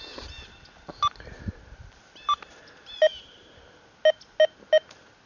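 XP Deus II metal detector giving about seven short beeps in two pitches, some lower and some higher, as its coil sweeps over a board of iron nails. Running in the FAST program, five tones, 6.8 discrimination, zero silencer and no notch, it sounds off on the iron.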